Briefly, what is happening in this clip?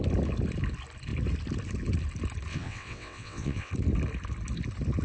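Spring water trickling steadily from a stone fountain.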